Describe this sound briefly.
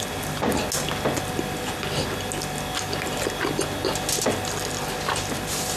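Close-miked chewing and mouth sounds of a man eating jollof rice by hand: scattered wet smacks and crunches throughout.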